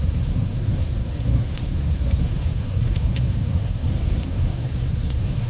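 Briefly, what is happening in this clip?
Gas griddle burners running with a steady low rush under the steel cooktop, with scattered faint crackling ticks as the seasoning oil cooks off the hot plate.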